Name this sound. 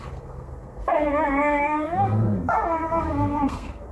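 dog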